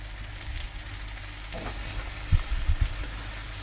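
Sliced onion and boiled chicken sizzling in hot oil in a wok, stirred and tossed, with a couple of short knocks. The sizzle grows louder a little under two seconds in.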